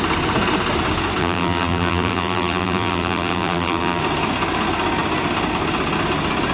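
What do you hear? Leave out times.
Swaraj 744 FE tractor's three-cylinder diesel idling steadily close by, with the engine of an Escorts backhoe loader running as it digs and loads soil into the tractor's trailer.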